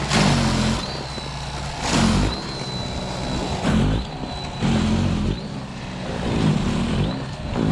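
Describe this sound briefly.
Greenworks 80V cordless electric snow shovel running through deep snow.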